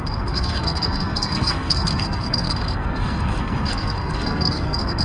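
Steady rushing of wind on the microphone, with a faint high thin whine that keeps breaking off and starting again.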